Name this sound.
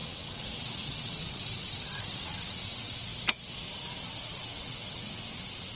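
bow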